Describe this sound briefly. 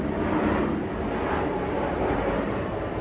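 Steady low rushing hum with no distinct clicks or knocks, an unchanging background noise such as a fan or motor running.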